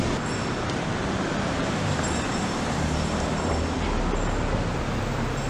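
Street traffic noise: a motor vehicle's engine running close by over a steady hiss of street sound.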